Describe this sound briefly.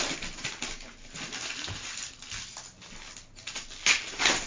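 Foil trading-card pack wrappers crinkling and tearing as they are ripped open by hand, in quick irregular rustles.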